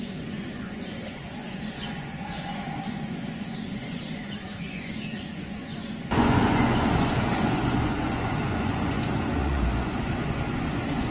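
Birds chirping over a faint outdoor background. About six seconds in this gives way abruptly to louder street ambience with road traffic, and a low rumble of a passing vehicle near the end.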